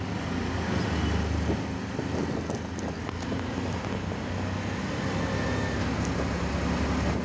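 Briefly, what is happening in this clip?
Road noise heard from inside a moving vehicle in city traffic.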